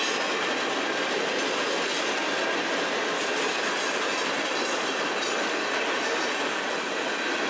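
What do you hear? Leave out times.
Freight cars of a Norfolk Southern work train, gondolas and boxcars, rolling steadily past at close range: a continuous clatter of steel wheels on rail with a few sharper clanks.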